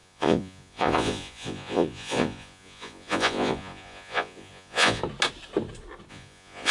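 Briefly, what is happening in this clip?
Hollow bamboo poles knocking and clunking irregularly as they are handled and fitted into a chair frame on a bamboo deck.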